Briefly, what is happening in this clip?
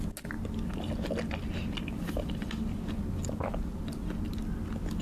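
Close-miked biting and chewing of fresh pink and white strawberries: wet, juicy mouth sounds with many sharp clicks and smacks as the fruit is bitten and chewed.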